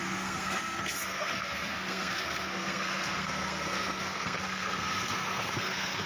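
Concrete pan mixer running steadily, its motor humming while the rotating paddles churn a gravelly paver concrete mix.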